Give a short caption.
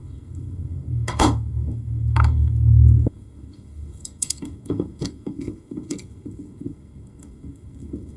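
Small plastic and metal parts being handled and fitted together: scattered light clicks and taps as a mains plug and a power-tool handle, with its switch and screws, are reassembled by hand.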